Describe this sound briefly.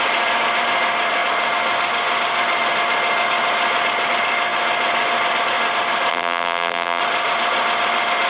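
Vertical milling machine running.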